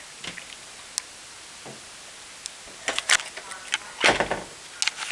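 Scattered soft knocks and rustles of someone walking and handling a camera, with one sharp click about four and a half seconds in.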